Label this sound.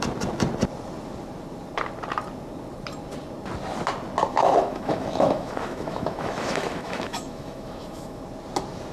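knife chopping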